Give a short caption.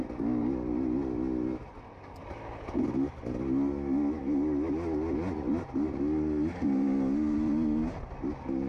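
2022 GASGAS EC250 two-stroke dirt bike engine revving as the throttle is worked on and off, its pitch rising and falling with many short drops as the rider picks through tight singletrack.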